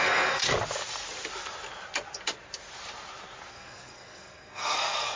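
Semi-truck cab door shutting with a heavy thud about half a second in, cutting off the outside noise. A few light clicks follow, then a short hissing swell near the end.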